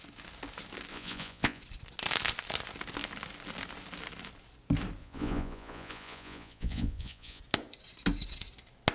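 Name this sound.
gym chalk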